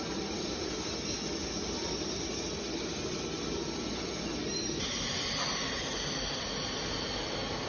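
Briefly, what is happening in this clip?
Fabric laser cutting machine running: a steady hiss with whines that rise and fall as the cutting head's motors drive it, and short high tones that switch on and off.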